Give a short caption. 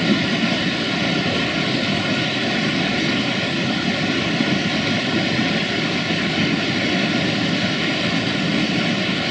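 Waterfall pouring steadily down a mossy rock face into a pool: a constant, even rush of falling and splashing water.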